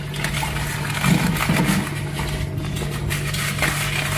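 A plastic herb sachet crinkling as dried herbs are shaken out of it over a pan of bolognese sauce, with a few light clicks and a steady low hum underneath.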